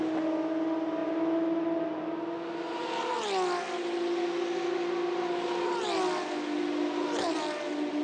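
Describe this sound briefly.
Ferrari FXX K Evo 6.3-litre naturally aspirated V12 race engines accelerating hard.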